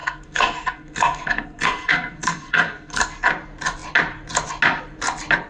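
Kitchen knife slicing winged beans thinly on a wooden cutting board, a steady run of strokes about three a second.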